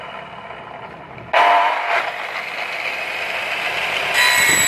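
A 1650 W Makita aluminium cutting saw (mitre saw) switches on suddenly about one and a half seconds in, its motor whining up to speed. About a second before the end the blade bites into an aluminium profile with a high, ringing screech. The saw keeps running without the 900 W household supply tripping.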